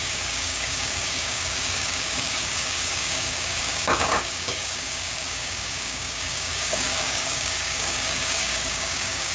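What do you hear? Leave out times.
Bitter melon and ground beef sizzling in a hot frying pan.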